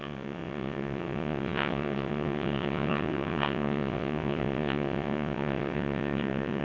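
Restaurant kitchen ambience during service: a steady mechanical hum of kitchen machinery, with a few light clicks and clinks of utensils scattered through it.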